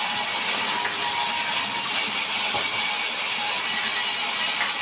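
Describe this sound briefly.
A sawmill band saw runs steadily with a high-pitched whine while a timber slab is pushed through the blade, cutting off its bark edge.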